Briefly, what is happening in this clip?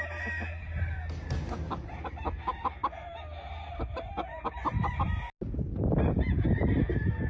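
Gamefowl roosters crowing and clucking, several birds calling at once with rapid repeated clucks.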